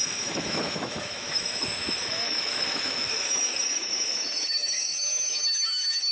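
Heritage passenger coaches rolling past on a curve, wheels squealing with steady high-pitched screeches over the rumble and clatter of the bogies. The rumble fades away about three and a half to four and a half seconds in, leaving mainly the squeal.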